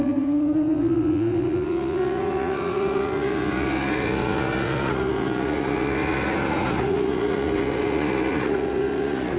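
Onboard sound of a BMW sport bike's inline-four engine at full throttle, revs climbing steadily and then stepping through several quick gear changes, with loud wind rush over the engine.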